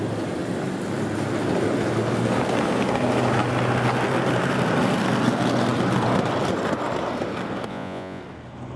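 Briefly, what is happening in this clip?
O scale model tram running on its track.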